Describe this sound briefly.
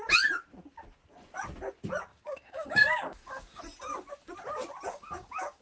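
A litter of two-week-old puppies whimpering and squeaking: many short, high calls that overlap and follow one another without pause, with a few louder cries among them.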